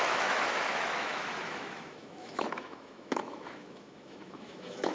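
Stadium crowd applause dying away over the first two seconds, then three sharp knocks of a tennis ball, about two and a half, three and a third and five seconds in.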